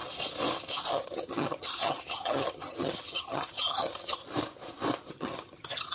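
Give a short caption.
A person biting and chewing a block of frozen white crushed ice: dense, irregular crunching and crackling as the ice breaks between the teeth.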